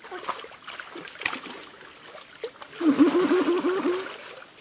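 River water splashing and gurgling around a person standing in it, scattered small splashes at first, then a louder wavering gurgle for about a second and a half, two and a half seconds in.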